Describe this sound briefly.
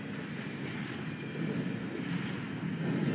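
Freight train's intermodal well cars rolling past at a steady pace.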